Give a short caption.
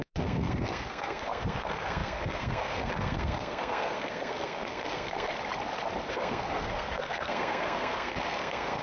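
Small waves of the Baltic Sea washing and sloshing among floating ice floes at the shoreline: a steady rushing with scattered small clicks.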